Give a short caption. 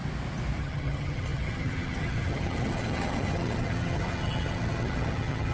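Road traffic rumbling, growing steadily louder.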